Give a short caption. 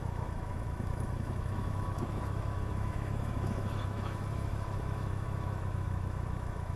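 Suzuki GS 150 SE's single-cylinder four-stroke engine running under way.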